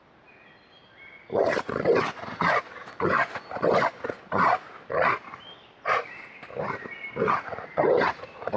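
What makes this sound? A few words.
dog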